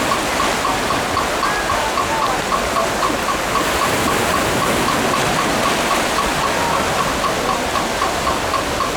石門洞, New Taipei City - The sound of the waves